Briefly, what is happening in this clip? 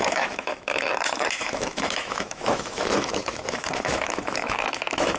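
Thin black vacuum-formed plastic tray crinkling and crackling as plastic miniatures are prised out of its moulded slots.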